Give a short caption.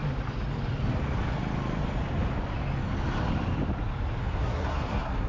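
A car driving through city traffic.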